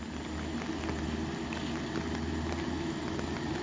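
Truck engine running steadily as the truck approaches, growing a little louder about half a second in.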